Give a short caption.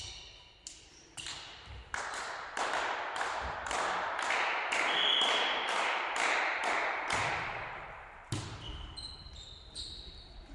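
Volleyball rally.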